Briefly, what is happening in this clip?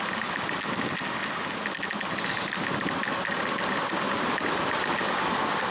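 Wind and tyre rush of a moving bicycle with a run of fast, light ticks.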